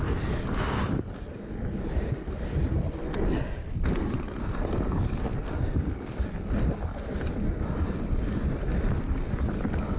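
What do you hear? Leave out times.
Mountain bike rolling fast down a gravel and rocky dirt trail: tyres crunching over loose stones and the bike rattling with frequent knocks from rocks and bumps, under steady wind buffeting the microphone.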